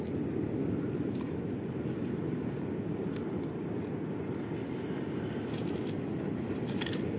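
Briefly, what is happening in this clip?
A steady low rush, with a few short sharp clicks as the popper's treble hooks are worked out of a caught trevally's mouth.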